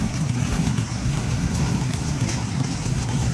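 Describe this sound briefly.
V8-engined motorcycles idling steadily.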